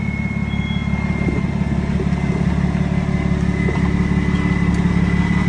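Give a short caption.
Nissan Patrol's swapped-in BMW M57 straight-six turbodiesel running steadily under load as the truck crawls up a steep dirt slope, growing slightly louder, with a faint high whine above it.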